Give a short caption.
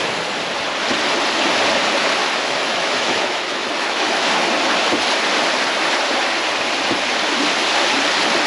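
Ocean waves and whitewater rushing past a sailing catamaran's hulls in big following seas, with wind buffeting the microphone.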